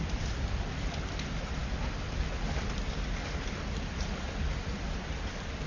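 Steady rainfall, with a low continuous rumble of distant thunder underneath.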